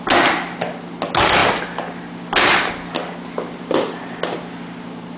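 A paperback book slammed against a childproof doorknob cover and the door: three loud smacks about a second apart, the middle one a quick double hit, then a few lighter knocks. It is a toddler using the book as a hammer to beat the knob cover.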